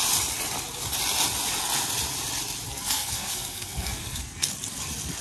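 Dry corn stalks and leaves rustling and crackling as they are handled and gathered into bundles, with an uneven low rumble of wind on the microphone.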